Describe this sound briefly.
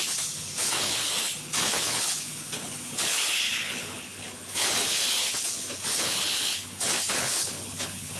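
Fully pneumatic PET stretch-blow moulding machine cycling.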